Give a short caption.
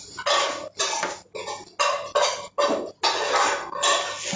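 Dishes and cutlery clattering on a table close to the microphone: a quick, irregular run of clinks and scrapes.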